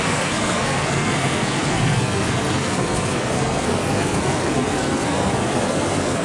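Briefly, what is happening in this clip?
Heavy rain falling steadily in a storm.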